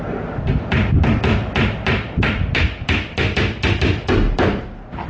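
Hammer striking a white flat-pack kitchen cabinet part: about fourteen quick, sharp blows in a row, roughly four a second, starting about a second in and stopping shortly before the end.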